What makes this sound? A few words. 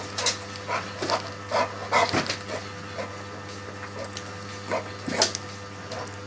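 dog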